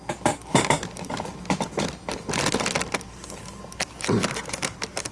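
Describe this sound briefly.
A bag of dry jasmine rice being handled and the rice portioned out: plastic crinkling and grains rattling.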